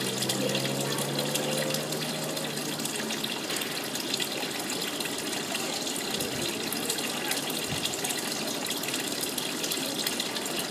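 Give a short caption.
Steady splashing of water running into a koi pond.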